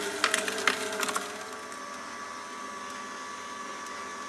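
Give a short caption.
Endever Sigma 95 slow auger juicer running steadily with a whine, its auger crushing carrots.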